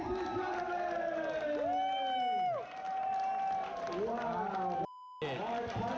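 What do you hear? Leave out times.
Spectators at a Muay Thai fight shouting and cheering.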